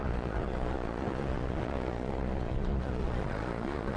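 Steady rush of wind on the microphone and water along the hull of a moving passenger ferry. It is an even, unbroken noise heaviest in the low end.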